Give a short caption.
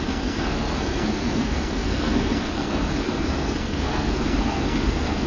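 Southern Railway 630, a 2-8-0 steam locomotive, running slowly toward the listener: a loud, steady noise with no clear beat.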